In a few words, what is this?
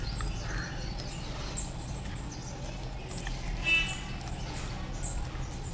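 bird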